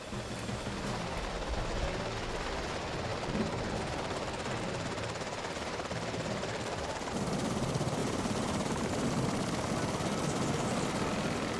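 Steady helicopter running noise, a loud dense drone with a low rumble under it, starting suddenly.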